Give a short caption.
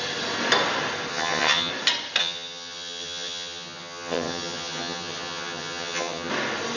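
Metal clanks and clinks of a steel roll shaft carrying plastic film being handled and seated in the side bracket of a sheeting machine.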